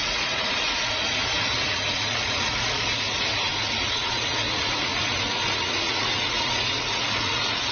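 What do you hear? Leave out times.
Band sawmill blade cutting lengthwise through a hard teak log: a steady, even sawing noise over the machine's running hum, with a constant thin tone from the saw.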